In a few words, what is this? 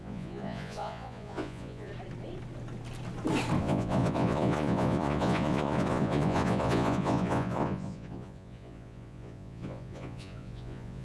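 applause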